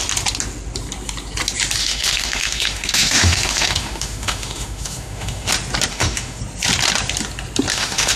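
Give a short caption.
Plastic packaging crinkling and rustling in irregular bursts as hands peel a blue anti-static bag and clear film off a laptop LCD panel and slide the panel out.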